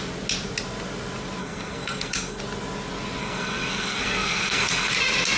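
Sharp plastic clicks from the RC car's hand-held remote-control transmitter being handled: three near the start and a quick cluster about two seconds in. From about four seconds in, a faint high electric whine grows steadily louder.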